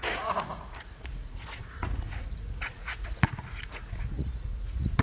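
A basketball bouncing on a concrete court in sharp, irregularly spaced thuds, the loudest about 3.2 and 5 seconds in, with running footsteps between them.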